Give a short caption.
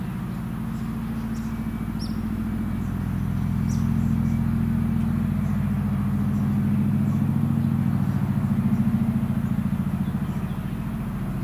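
Boeing CH-47 Chinook helicopters, still out of sight, with the low pulsing thud of their tandem rotors and turbine drone.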